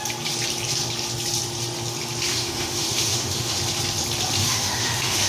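Water running from a garden hose onto a dog's coat and splashing on the floor while the dog is bathed: a steady hiss. A faint steady hum sits underneath.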